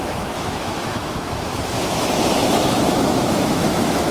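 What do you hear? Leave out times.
Ocean surf.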